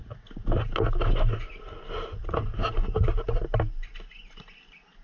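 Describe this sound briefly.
Camera handling noise.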